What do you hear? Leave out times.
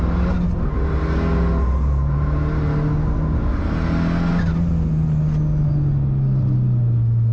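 Car engine pulling hard through a track lap.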